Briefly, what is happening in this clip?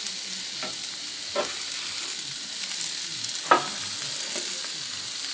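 Egg omelette frying with a steady sizzle on a Blackstone E-Series electric griddle. A few short scrapes and taps of a spatula on the griddle plate come through.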